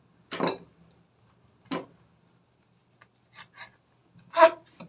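Cleaver cutting through a block of chilled radish cake on a wooden cutting board: four short, spaced-out knocks as the blade comes down to the board, the loudest with a slight ring near the end, plus a couple of faint ticks.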